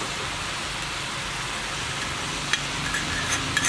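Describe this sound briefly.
Chicken and vegetables sizzling in a metal wok as a metal spatula stirs and scrapes them, with frequent sharp clinks of the spatula against the pan.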